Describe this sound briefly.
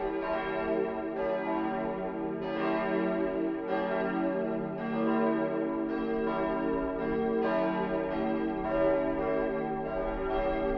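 Full peal of church tower bells, all bells swinging and ringing together as the call to the Sunday service. The strikes overlap in a dense, continuous run with no break.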